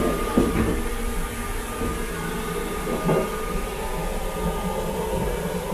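Running noise of the Sunrise Izumo's 285 series electric sleeper train heard inside its small toilet compartment: a steady low rumble with a faint steady whine and a few short knocks and rattles.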